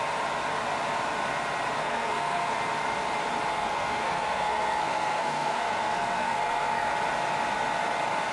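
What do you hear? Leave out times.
Bavelloni PR 88 vertical straight-line glass edging machine, with eight grinding spindles, running: a steady whirring noise with a constant hum of several tones.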